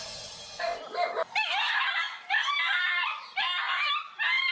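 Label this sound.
dog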